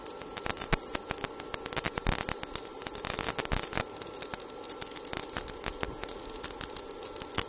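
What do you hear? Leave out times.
Stick arc welding on steel rebar: the electrode's arc crackling steadily.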